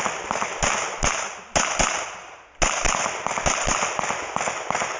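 Pistol shots fired in rapid strings, often in quick pairs, each sharp crack trailing off in echo, with a short pause about two seconds in before the shooting resumes.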